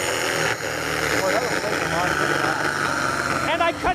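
Rotorazer Platinum compact circular saw running under load as it rips a strip off a wooden board along its parallel guide: a steady, high motor whine with the blade cutting through the wood.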